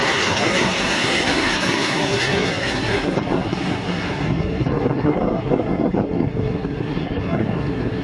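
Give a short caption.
Boeing 737-800's CFM56-7B turbofan engines at takeoff thrust: a loud jet rumble with a high whining buzz.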